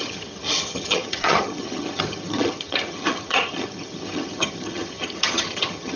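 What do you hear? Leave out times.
Close-miked chewing of gingerbread softened with custard: irregular soft crunches and wet mouth clicks.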